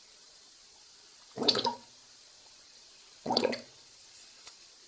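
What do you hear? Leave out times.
S-shaped twin-bubble airlock on a fermenting beer, bubbling as carbon dioxide pushes through the water in it.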